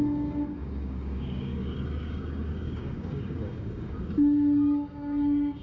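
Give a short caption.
Street traffic rumbling steadily, with a vehicle horn honking.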